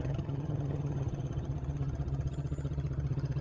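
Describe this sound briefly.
Motorcycle engine running.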